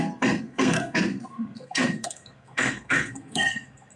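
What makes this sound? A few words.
soldering work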